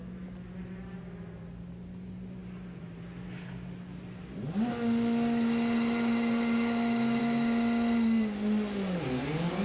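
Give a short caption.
Škoda Fabia rally car at a stage start.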